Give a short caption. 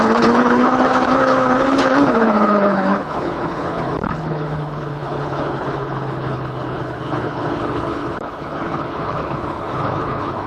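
Rally car engine heard from inside the cockpit, revving hard with quick rises and drops in pitch as it changes gear.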